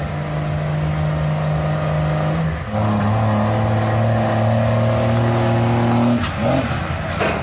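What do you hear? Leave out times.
Diesel engine of a pulling truck or tractor running at full throttle under heavy load, holding a steady high pitch.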